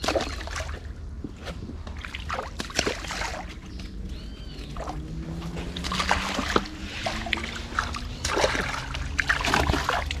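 Small tilapia thrown one at a time from the bank into shallow water, each landing with a short splash, irregularly, several in quick succession near the middle and toward the end.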